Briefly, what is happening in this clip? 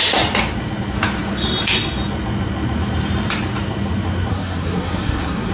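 A small plastic food tub and its snap-on lid being handled: about five sharp clicks and knocks.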